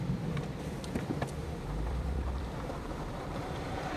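A car driving toward the microphone on a gravel road, its tyres and engine growing louder near the end, over a low rumble of wind.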